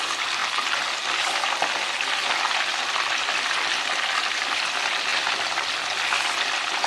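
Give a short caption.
Chicken drumsticks deep-frying in a stainless steel pot of hot oil: a steady crackling sizzle.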